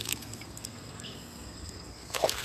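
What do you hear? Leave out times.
River water pouring and splashing off a cast net and wet clothing as they are lifted and worked in the water.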